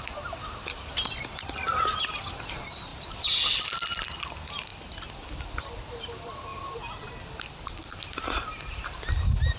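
Small metallic clicks and ticks of an Allen key working the Allen bolt of a motorcycle timing-chain tensioner roller, with a dull thump near the end. Birds chirp in the background.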